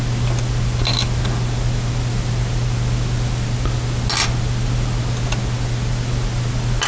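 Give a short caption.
Steady low electrical hum with four separate sharp clicks spread through it.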